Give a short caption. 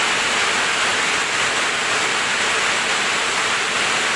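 A steady, loud rushing noise with no rhythm or change in level.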